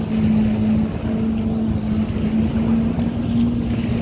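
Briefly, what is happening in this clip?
A personal watercraft's engine runs steadily, driving a flyboard's water jet: a constant drone over wind and surf noise.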